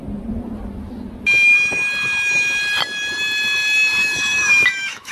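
A high, steady squeal that starts about one and a half seconds in and holds for about three and a half seconds, with a click partway through. A shorter squeal follows near the end, opening with a quick change in pitch.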